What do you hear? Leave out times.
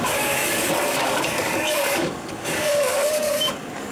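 Tomra Uno reverse vending machine running as it takes in a plastic bottle.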